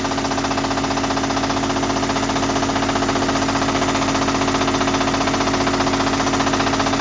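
Pre-war Meccano oscillating-cylinder steam engine running steadily on compressed air: a fast, even beat of exhausting air over a steady hum.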